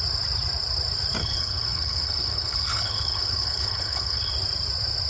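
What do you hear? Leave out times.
Insects chirring: one steady, high, unbroken trill.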